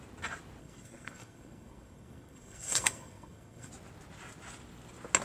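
A few faint, brief rustles and soft taps of a stack of paper journal pages being handled and set down on a cutting mat, the loudest about two and a half seconds in.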